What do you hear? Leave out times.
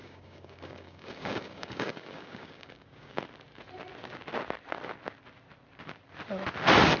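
Scattered light clicks and taps at an irregular pace, as fingers tap and scroll on a phone held close to its microphone.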